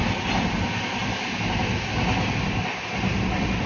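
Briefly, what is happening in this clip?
Passenger train running along the track, heard from inside the coach at an open window: a continuous rumble of wheels on rails that swells and eases.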